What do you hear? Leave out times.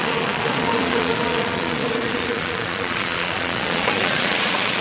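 Cars driving past on a wet, slushy street: tyre hiss on the wet road swells and fades as each car goes by, over low engine sound.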